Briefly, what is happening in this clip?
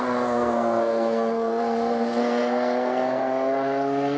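Sports car engines under hard acceleration as cars drive past, in three edited passes.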